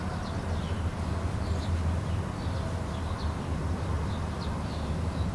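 Outdoor ambience: a steady low rumble with many faint, short high-pitched chirps scattered throughout.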